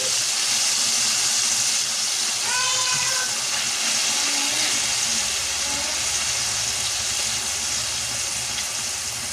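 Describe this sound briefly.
Pork pieces coated in egg and cornstarch sizzling as they deep-fry in oil in a non-stick wok.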